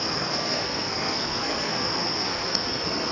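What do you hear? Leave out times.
Whitewater river rushing steadily around a kayak, a continuous hiss of fast current heard close up, with a few sharp knocks, three in all.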